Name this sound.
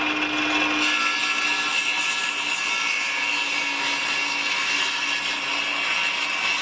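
circular saw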